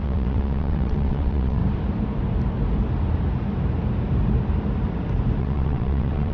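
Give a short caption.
Steady low rumble of a car driving through a road tunnel, heard from inside the car: tyre and engine noise at a constant cruise.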